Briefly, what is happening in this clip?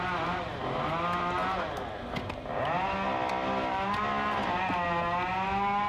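A run of sharp clicks.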